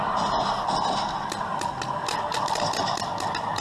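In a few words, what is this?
model aircraft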